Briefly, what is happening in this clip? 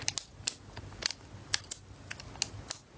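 Hands handling packing materials: crinkling plastic and foil bags and a bubble mailer being laid into a cardboard box, with many small taps and rustles and a few longer crinkles.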